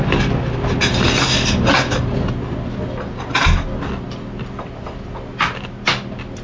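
Close-up eating sounds of crispy pata, deep-fried pork knuckle: crackly crunching and tearing early on, then a few sharp clicks and knocks of utensils against a plate.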